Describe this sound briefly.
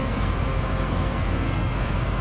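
John Deere S670 combine's diesel engine running steadily as the machine drives past and moves away along the road.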